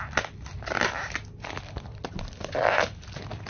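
Holographic plastic bubble mailer crinkling in several short bursts as hands handle it and work it open.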